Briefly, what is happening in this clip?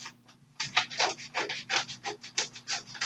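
Folded orange construction paper being cut up into cards.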